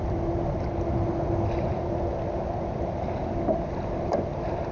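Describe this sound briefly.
Water and wind noise around a small kayak.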